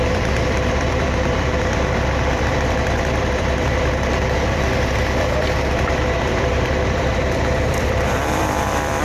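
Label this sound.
chainsaw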